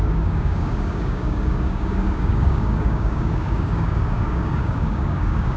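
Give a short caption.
Steady engine and tyre road noise heard from inside a moving car's cabin.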